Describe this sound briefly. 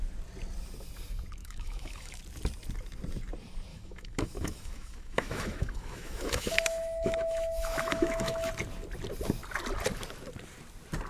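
Wind on the microphone and water lapping and splashing against a kayak, with irregular knocks and splashes as an angler handles the fish and gear on board.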